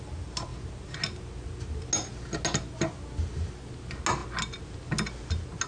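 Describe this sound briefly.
Adjustable wrench working the plastic nut on a toilet seat's hinge bolt to loosen it.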